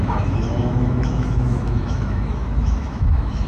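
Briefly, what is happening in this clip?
A dog barking a few times over a steady low rumble.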